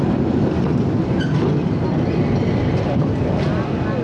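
San Francisco cable car turning on the Powell and Market turntable: a steady rumble of the car and its rail gear, with crowd voices in the background.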